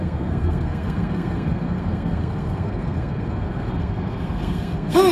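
Steady low road and engine rumble heard inside the cab of an old truck on the move. A short sigh comes near the end.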